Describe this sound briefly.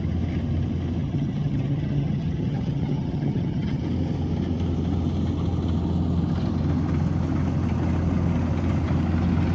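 Steady diesel drone of a rice combine harvester's engine.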